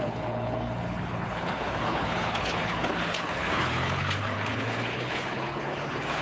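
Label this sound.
vehicle horn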